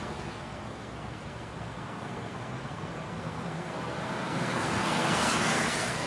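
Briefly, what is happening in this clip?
Street traffic noise from the road below.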